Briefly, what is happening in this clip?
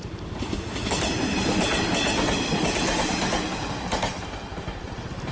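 A two-car diesel railcar train passes over a level crossing close by, its wheels clacking over the rail joints.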